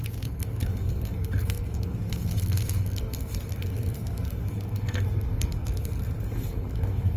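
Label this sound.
cooking pot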